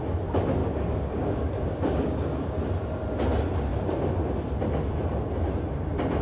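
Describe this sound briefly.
Hankyu 7300-series electric train with a Toyo IGBT inverter, heard running from inside: a continuous rumble with wheels clicking irregularly over rail joints.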